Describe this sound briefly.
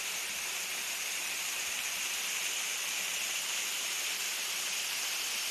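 Steady rushing of a small woodland creek spilling over rock ledges and small falls, slowly growing louder.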